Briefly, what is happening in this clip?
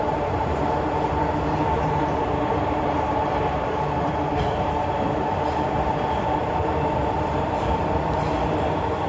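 Hong Kong MTR M-Train (Metro Cammell) electric multiple unit running at speed, heard from inside the carriage.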